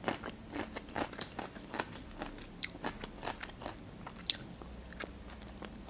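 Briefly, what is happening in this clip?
Close-miked chewing with many small irregular mouth clicks and crisp crunching of a fresh cucumber stick, with a fork scooping mashed potato.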